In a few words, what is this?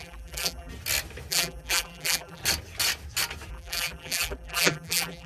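ratchet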